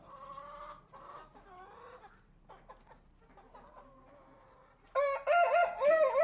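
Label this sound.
chicken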